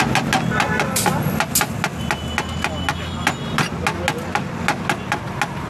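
Meat cleaver chopping cooked mutton on a plastic cutting board: a steady run of sharp knocks, about three to four chops a second.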